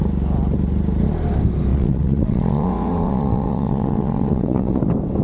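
BMW F800GS motorcycle's parallel-twin engine pulling away: running steadily, then revving up about halfway through and settling at a steady pitch.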